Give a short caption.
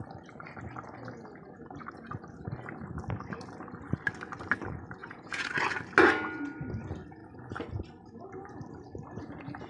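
Curry boiling in a metal pot with a steady fine bubbling.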